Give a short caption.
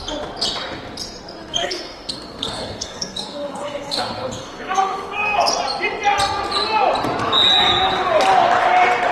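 Basketball game in a gym: a ball bouncing on the hardwood floor with sharp clicks and knocks, amid indistinct shouting from players and coaches, all echoing in the large hall.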